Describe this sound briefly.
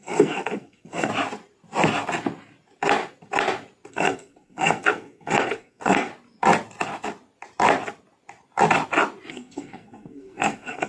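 Kitchen knife slicing shallots on a cutting board.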